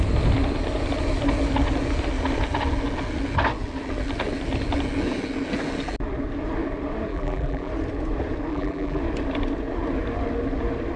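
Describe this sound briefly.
Mountain bike riding heard from an on-bike action camera: a steady rolling hum from the tyres with wind on the microphone and occasional clicks and rattles from the bike.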